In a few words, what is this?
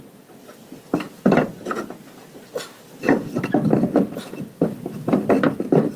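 doghouse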